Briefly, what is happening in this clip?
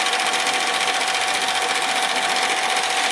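Super 8 film projector running, a steady mechanical sound with a constant mid-pitched hum.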